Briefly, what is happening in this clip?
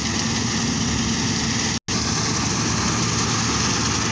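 New Holland combine harvester running steadily as it cuts wheat: diesel engine and threshing machinery humming, getting a little louder as it comes closer.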